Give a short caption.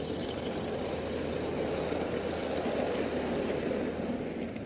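A 16mm-scale live steam train running past on garden railway track.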